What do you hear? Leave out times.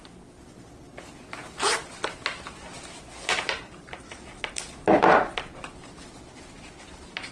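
Rustles and short rasps from a pair of heated gloves being handled, in scattered strokes.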